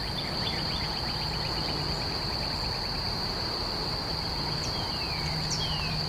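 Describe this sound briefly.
Insects droning steadily in one continuous high-pitched note, with a few sharp clicks and knocks along the way.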